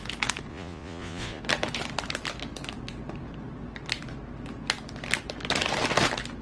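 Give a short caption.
Clear cellophane bread bags crinkling and rustling in irregular bursts as the pastries inside them are handled and set down.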